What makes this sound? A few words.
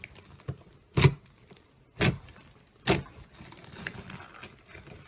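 slime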